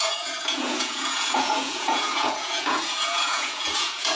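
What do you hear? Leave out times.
Milk sloshing as it is stirred in a steel pan with a steel ladle, with a few sharp clinks of the ladle against the pan.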